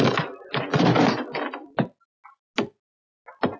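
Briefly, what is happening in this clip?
Scattered knocks and thuds.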